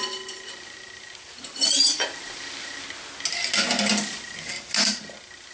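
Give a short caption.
Pyrex glass bowls, a wire grill rack and a black enamel pot knocking and clinking together as they are lifted apart and set down on a table.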